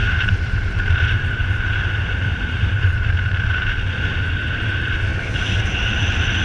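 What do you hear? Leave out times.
Rush of airflow over the camera microphone in paraglider flight: a steady low rumble with a constant high whistling tone above it.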